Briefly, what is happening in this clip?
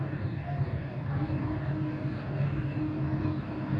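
Diesel locomotive engine running as the train approaches, a steady low drone that grows slowly louder, with a few short high chirps above it.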